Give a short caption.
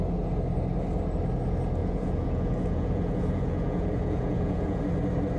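Diesel locomotive engine running steadily at idle, a low, even drone with a constant pitch.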